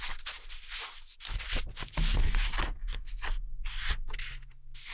Sound effects > Objects / House appliances
FLIPPING BOOK PAGES
Little recording of me flipping through some book pages.
book, pages, paper, read